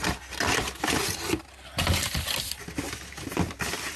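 Crumpled packing paper rustling and crinkling in a cardboard box as a figurine is dug out and unwrapped, in a quick irregular run of crackles and handling noises.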